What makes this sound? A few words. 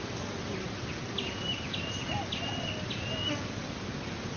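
bird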